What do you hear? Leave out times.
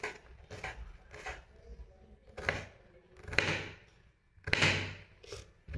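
Kitchen knife slicing green bell pepper on a wooden cutting board.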